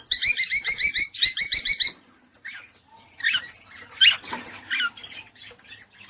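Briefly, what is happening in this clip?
Cockatiels chirping and whistling in short, quick phrases with brief pauses.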